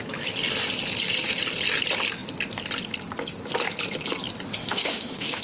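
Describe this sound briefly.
Tap water running into a kitchen sink, splashing.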